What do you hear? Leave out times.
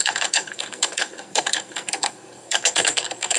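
Typing on a computer keyboard.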